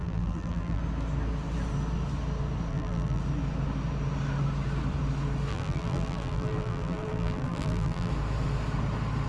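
Steady low hum of a vehicle engine with outdoor traffic noise.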